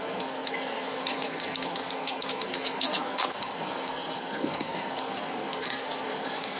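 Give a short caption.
Spoon clinking against a china bowl while stirring chopped fruit.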